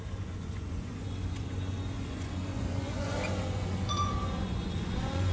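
Small DJI camera drone's propellers buzzing as it flies in low over the field, the pitch of the buzz rising and falling about three seconds in and again near the end, over a steady low rumble.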